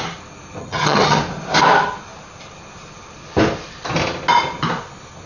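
Kitchen cupboard and cookware being handled: a series of separate knocks and clatters as a small pan is taken out and moved about, a couple of them ringing briefly.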